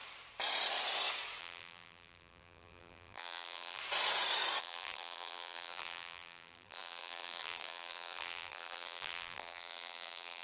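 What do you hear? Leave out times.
Compressed-air underbody coating gun spraying rubber-based anti-gravel coating from a can, hissing in many short blasts as the trigger is squeezed and released.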